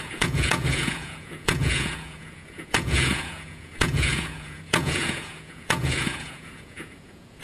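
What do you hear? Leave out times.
Semi-automatic rifle fire from several AR-15-style carbines shooting at once.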